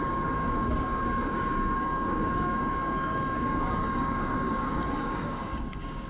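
Kintetsu electric train moving slowly out of the station: a low rumble that swells and then eases off, with a steady high tone over most of it and a single sharp clack about a second in.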